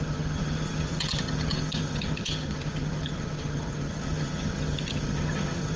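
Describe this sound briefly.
Small plastic clicks and taps from laptop cooling-fan units being handled.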